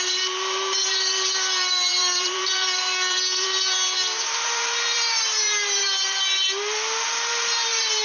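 Dremel rotary tool with a sanding drum running at high speed, sanding a bevel into the inside edge of a cellular PVC pipe. It gives a steady whine that holds one pitch, steps slightly higher about halfway through, and dips briefly a couple of times.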